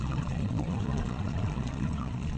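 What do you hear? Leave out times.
Scuba regulator breathing recorded underwater: low bubbling rumbles of exhalation swelling and easing.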